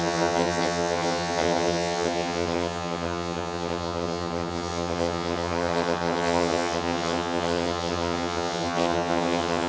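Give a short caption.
Ocean surf breaking on the beach.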